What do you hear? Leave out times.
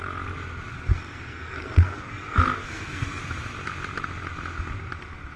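Off-road engine being revved hard and backed off in repeated surges, heard with rushing wind on a helmet-mounted camera, and scattered low thumps as the machine hits bumps.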